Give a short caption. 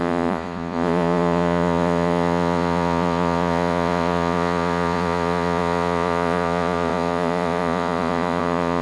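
Endurance race car's engine heard from inside the cockpit under hard acceleration, its note climbing steadily.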